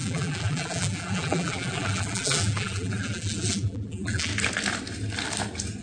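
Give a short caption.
Crunchy, powdery reformed chunks made with fizzy water being crushed: a run of irregular crunches and crumbling, with a low steady hum underneath.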